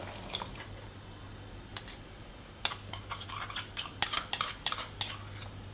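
Cornflour slurry poured into a wok of simmering soup, faint at first. From about two and a half seconds in comes a quick run of clinks as a steel spoon scrapes and taps the plastic bowl to empty it.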